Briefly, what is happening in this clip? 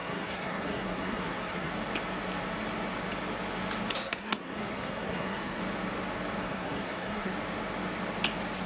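Laser spot welding machine with its cooling system humming steadily.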